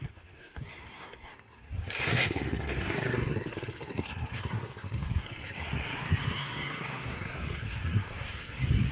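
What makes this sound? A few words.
motorcycle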